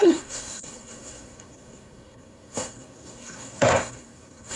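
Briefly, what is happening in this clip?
Gloved hands patting raw pork chops dry with paper towels on a kitchen counter: scattered soft taps and paper rustles.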